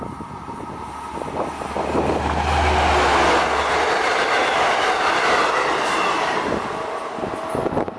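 Long Island Rail Road diesel locomotive and bilevel passenger coaches passing at speed. A low engine hum builds as the locomotive goes by about two and a half seconds in, then the rush of wheels and coaches follows and slowly fades as the train draws away.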